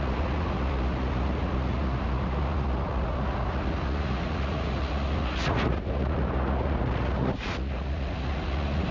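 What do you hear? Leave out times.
Freefall wind rushing over a skydiver's helmet-mounted camera microphone: a loud, steady noise.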